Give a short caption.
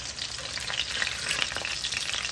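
Breaded fish fillets sizzling and crackling as they shallow-fry in hot oil in a cast-iron skillet. A few light clicks come from the fork and metal spatula as the pieces are moved.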